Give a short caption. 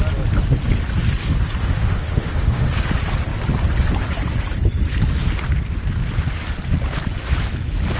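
Wind buffeting the action-camera microphone, with choppy water slapping and splashing against the side of a jet ski and around a redfish held in the water alongside.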